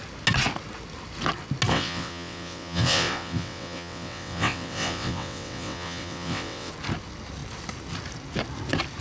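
A metal spoon knocking and scraping against a bowl as bean sprouts and flower petals are tossed, with a short rustle of the vegetables. The knocks come singly through the first half and four close together near the end.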